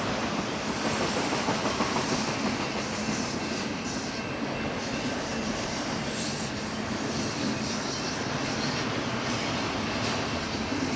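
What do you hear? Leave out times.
Freight train cars rolling steadily past on the rails, with faint wheel squeal now and then.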